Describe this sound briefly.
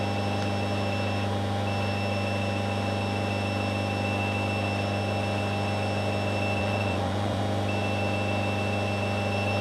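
Steady electrical hum of an old rotary phase converter's transformer and idler motor running on single-phase mains. Three stretches of a high, steady beep from a Fluke two-pole voltage tester come in while its probes are held on the three-phase outputs.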